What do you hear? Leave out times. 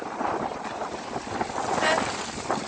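Wind buffeting the microphone over the sound of sea waves.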